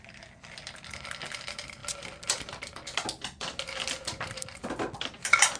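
Capsules rattling and clicking in a plastic supplement bottle as it is tipped up and shaken, a quick, irregular clatter that grows louder, with the loudest strokes near the end.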